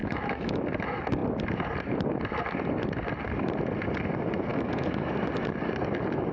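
Dog sled running fast over packed snow: a steady rushing and scraping from the runners, full of irregular sharp clicks and crackles, with wind noise on the microphone.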